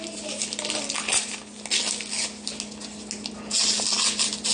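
Paper wrappers being peeled and torn off ice cream sandwiches by hand, in irregular crinkling rustles.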